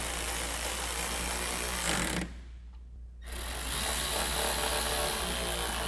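Milwaukee cordless electric ratchet running in two spells, driving 10 mm headlight mounting bolts tight: a steady motor whir, a pause of about a second just past the two-second mark, then a second run on the next bolt.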